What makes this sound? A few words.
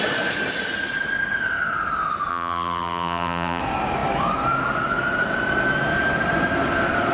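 freight train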